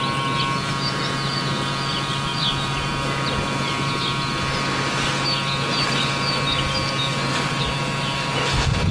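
Small songbirds chirping and twittering continuously over a steady high hum. A louder low rumble starts near the end.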